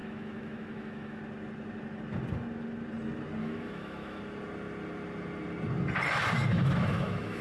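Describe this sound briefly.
Bin lorry's engine running steadily.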